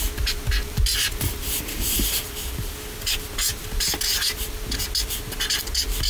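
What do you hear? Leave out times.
Pen scratching in quick, irregular short strokes as someone writes and draws, faint, over a low steady hum.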